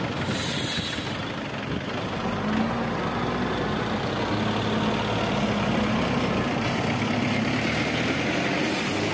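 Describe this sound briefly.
XGMA wheel loader's diesel engine working under load, its pitch rising and falling repeatedly as the bucket digs, lifts and dumps. There are a few short hisses along the way.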